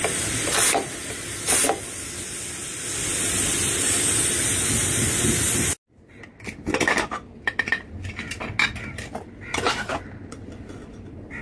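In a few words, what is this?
pressure cooker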